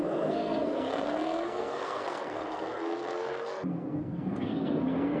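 Dodge Challenger and Mercedes-AMG GT engines revving at a drag strip start line, the pitch climbing. The sound breaks off abruptly a little before four seconds in and picks up again with the engines still revving.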